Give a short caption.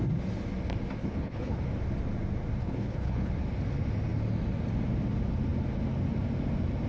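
Car engine and road noise heard from inside the cabin while driving, a steady low hum.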